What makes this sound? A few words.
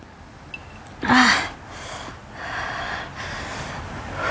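breathing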